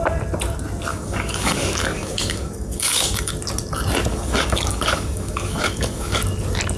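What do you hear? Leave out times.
Close-miked chewing and wet mouth sounds of a person eating a rice meal by hand.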